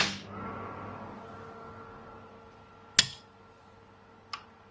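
A power switch clicks on and the TI-99/4A Peripheral Expansion Box starts up, its fan and power supply settling into a steady hum with a few fixed tones. Two more switch clicks follow, a loud one about three seconds in and a softer one near the end, as the rest of the system is switched on.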